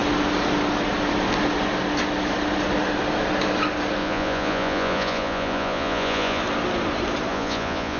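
Steady hum of a car engine running with traffic noise, an even rushing sound under a low drone, as a car rolls out slowly.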